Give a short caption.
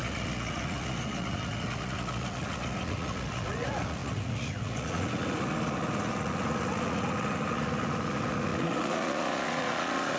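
Plymouth Duster drag car's engine rumbling and revving at the starting line.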